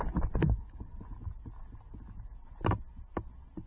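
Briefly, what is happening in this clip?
Irregular knocks, thumps and rustling of gear being handled and a hose being dragged through brush close to the microphone.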